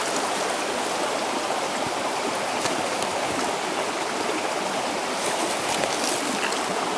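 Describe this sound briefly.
Small mountain creek running steadily over rocks.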